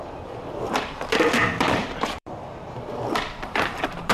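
Skateboard clacks and impacts: a cluster of sharp knocks of the board about one and a half seconds in, then after a short break a loud hit near the end as the skater comes over a metal handrail.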